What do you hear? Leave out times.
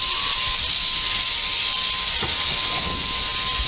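Electric sheep-shearing handpiece on an overhead drive running steadily while cutting fleece from a sheep, a continuous hissing buzz with a steady tone running through it. Occasional low knocks sound under it.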